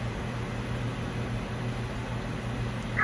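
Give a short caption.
Steady low machine hum in an aquarium viewing hall, broken by six short high-pitched sounds spaced irregularly through it.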